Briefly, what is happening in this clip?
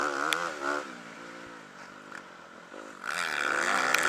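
Motocross bike engine heard close up from the bike being ridden, revving up and falling back over and over as the rider opens and closes the throttle and shifts.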